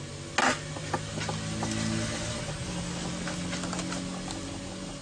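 A single sharp plastic snap about half a second in as the incubator thermostat's case is opened, followed by small scattered clicks of handling over a low steady hum.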